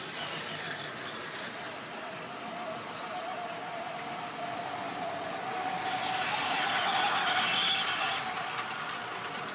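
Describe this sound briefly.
Model railway trains running on the layout: the steady whine of small electric locomotive motors over the rushing of wheels on the track.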